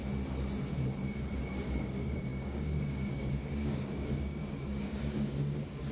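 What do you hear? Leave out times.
Open-topped U-Bahn train running through a subway tunnel, heard from the open car: a steady, loud rumble of wheels on rails.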